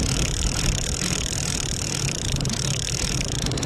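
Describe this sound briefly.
A multiplier fishing reel being wound in, its gears whirring steadily with faint regular ticking.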